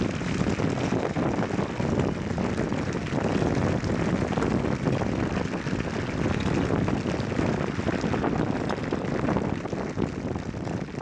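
Large crowd applauding, a dense, steady clatter of many hands clapping.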